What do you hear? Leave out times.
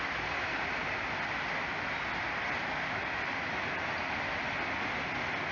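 Freight train autorack cars rolling slowly past: a loud, steady noise of wheels on rail, with a faint steady high ring running through it.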